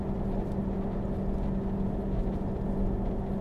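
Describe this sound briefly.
A motor vehicle's engine drones steadily under load on a long uphill pull, heard inside the vehicle over continuous road and wind noise.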